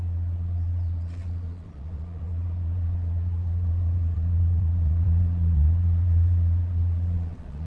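An engine running with a steady low drone. The drone dips briefly about one and a half seconds in, swells, and then drops off near the end. A brief faint click comes about a second in.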